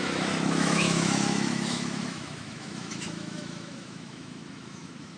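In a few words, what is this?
vehicle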